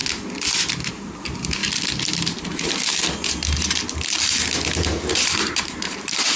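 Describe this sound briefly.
Plastic 3x3 Rubik's cube being turned by hand: its layers click and clack in quick, irregular runs of turns.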